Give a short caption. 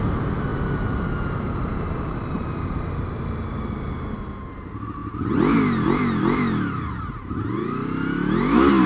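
Motorcycle engine accelerating and revving: the pitch climbs in repeated runs through the gears.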